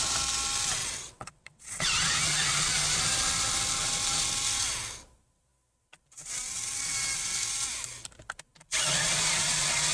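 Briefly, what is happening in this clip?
Electric screwdriver backing Phillips screws out of a laptop's bottom cover.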